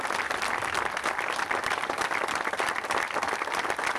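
Crowd applauding: many people clapping steadily, without a break.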